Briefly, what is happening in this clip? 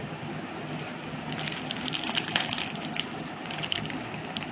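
A young parrot biting and tugging at a plastic biscuit wrapper, which crinkles and crackles in irregular bursts with scattered sharp clicks.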